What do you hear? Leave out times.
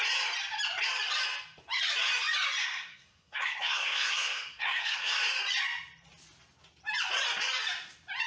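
Blue-and-gold macaws squawking loudly in a fight.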